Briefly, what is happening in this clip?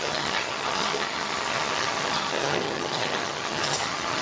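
Vacuum brick packaging machine running: a steady mechanical clatter with a faint steady hum and many small metallic clicks.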